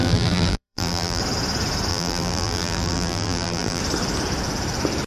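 Steady high-pitched insect chorus, a continuous shrill trill, cut off briefly twice where the recording breaks.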